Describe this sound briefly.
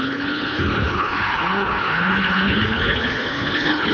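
BMW M2 drifting in circles.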